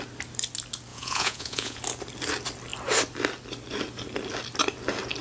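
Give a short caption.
Close-miked biting, crunching and chewing of crispy fried food and chili cheese fries, with dense irregular crackles and no pauses. A faint steady low hum runs underneath.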